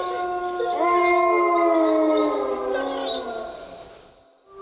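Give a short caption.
Several wolves howling together in a chorus of long, overlapping howls held at different pitches, some falling away at their ends.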